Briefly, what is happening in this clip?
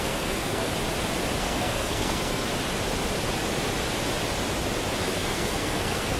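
Loud, steady rush of a large waterfall close by.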